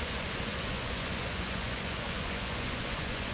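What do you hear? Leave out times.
Waterfall in flood after heavy rain: a loud, steady rush of muddy floodwater pouring over the full width of the falls and crashing into churning water below.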